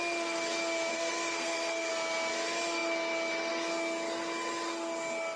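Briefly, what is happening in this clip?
Shop vac running with a steady whine and rush of air, its hose nozzle held into the top of a coffee grinder to suck out grounds.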